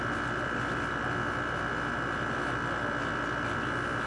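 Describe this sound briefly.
LG 6,000 BTU air conditioner running with its compressor on: a steady, unchanging hum and whir with a thin high tone above it.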